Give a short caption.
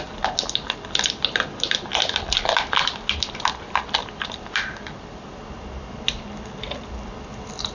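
Silicone spatula stirring thickened custard cream in a saucepan: wet, sticky squishing and clicking against the pot in two busy stretches.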